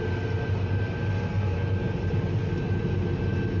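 Tractor-drawn crop sprayer at work, heard from inside the cab: a steady low engine drone with faint steady higher tones running through it.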